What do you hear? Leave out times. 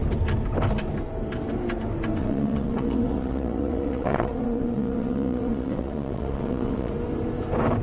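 Wheel loader's diesel engine running under load while it pushes snow with a Metal Pless pusher, a steady engine hum throughout.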